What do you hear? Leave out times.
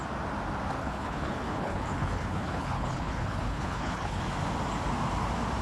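Steady street background of distant traffic hum.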